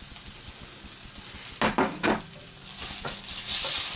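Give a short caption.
Beef burger and onions sizzling in a non-stick frying pan, with a plastic spatula scraping and knocking against the pan as the food is lifted out. The sizzle flares briefly.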